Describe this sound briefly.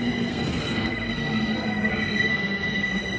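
A Bucharest Metro train running along the platform, with steady rumbling under a high squeal and a lower whine that slowly falls in pitch.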